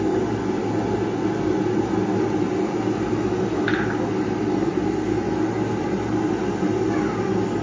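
Steady low rushing noise of mustard oil heating in a kadai on the stove, with a short high chirp about three and a half seconds in.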